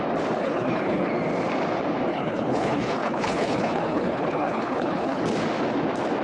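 Many fireworks going off at once across a city, heard from a distance as a continuous dense rumble and crackle of bangs. Several short whistles and a few sharper, nearer bangs stand out.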